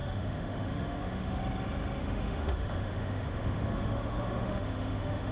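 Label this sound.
motorcycle engine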